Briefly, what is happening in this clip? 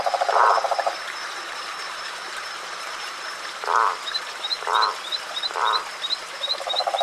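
Frogs calling.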